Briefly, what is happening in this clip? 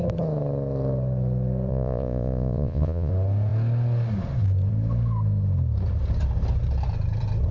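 Car engine revving hard through circle work on dirt, the revs rising and falling.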